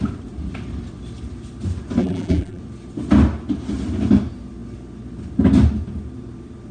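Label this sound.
cabinet door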